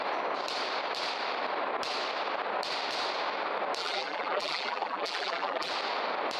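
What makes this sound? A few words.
pistol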